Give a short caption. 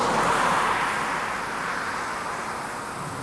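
A car passing close by and driving away.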